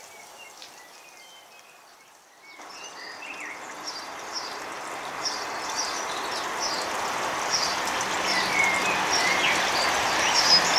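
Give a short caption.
An owl hooting.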